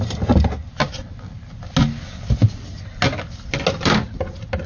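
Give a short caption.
Irregular clicks and knocks of a screwdriver and hands working at the front of an RV's breaker and fuse panel.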